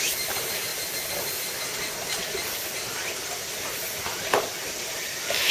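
A steady high hiss with a few faint clicks and a sharper knock about four and a half seconds in.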